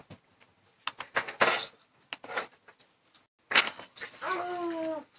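Scattered light clicks and taps, as of a computer mouse and keyboard being used. Near the end comes a short pitched sound that drops at its close.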